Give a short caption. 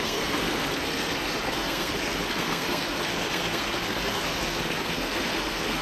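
Steady rush of flowing stream water.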